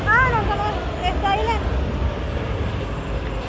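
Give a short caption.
Steady low rumble of busy street and station noise.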